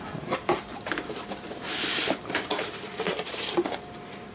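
Cardboard box and foam packing being handled as the foam sheet is lifted out: rustling with several sharp taps and clicks.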